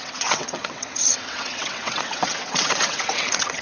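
Water lapping against a small boat's hull, with short clicks from a spinning reel being cranked against a hooked catfish, and a brief hiss a little over a second in.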